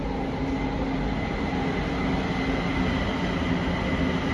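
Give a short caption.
Kaohsiung MRT Red Line metro train pulling into an underground station.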